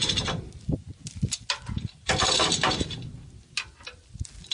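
Hand-operated spur gear winch ratcheting in short bursts of rapid clicking as it lets a tractor blade down on its chains, with fainter clicks and chain clinks between the bursts.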